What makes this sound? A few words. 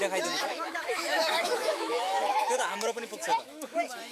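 children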